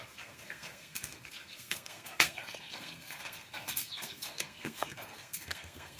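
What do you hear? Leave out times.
Hands slapping and pressing thick, wet pitha batter flat onto dry leaves.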